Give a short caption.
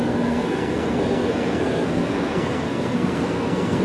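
Steady road noise inside a moving car on a wet highway: engine hum and tyres running on rain-soaked pavement.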